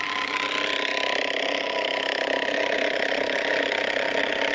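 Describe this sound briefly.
A cordless drill drives a Forstreich TR30 mechanical felling wedge into the back cut of a big spruce, its motor labouring steadily with a pitch that slowly drops as the load builds.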